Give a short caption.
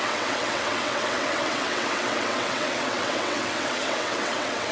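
Steady rushing noise with a faint constant hum in a chassis dyno cell: a large cooling fan blowing while the strapped-down Honda Civic runs at a steady speed on the rollers, with no revving.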